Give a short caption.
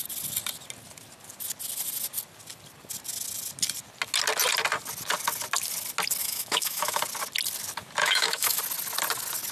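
Rusty steel machine parts handled in a plastic tub of liquid.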